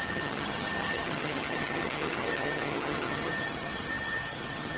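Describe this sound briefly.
Heavy excavation machinery at work: a Caterpillar 336 hydraulic excavator runs and drops bucket loads of broken rock into a steel dump-truck body, giving two long rattling clatters, over the running of diesel engines. A truck's reverse alarm beeps evenly through much of it.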